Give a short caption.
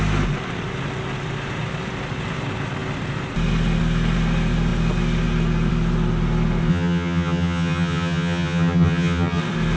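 Kubota B2261 compact tractor's three-cylinder diesel engine running steadily while it digs with the front loader.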